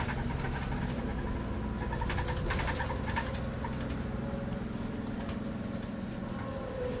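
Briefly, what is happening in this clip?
Ride inside an MAN NÜ283 low-floor city bus: a steady diesel engine drone from the moving bus.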